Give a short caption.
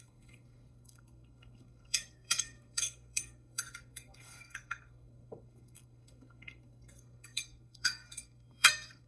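Metal fork clinking and scraping against a glass plate in scattered sharp taps.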